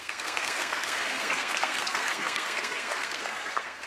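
Audience applauding a graduate walking across the stage: a steady patter of many hands clapping that starts just after her name is called and fades away near the end.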